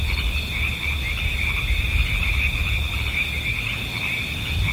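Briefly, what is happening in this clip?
A steady chorus of calling frogs.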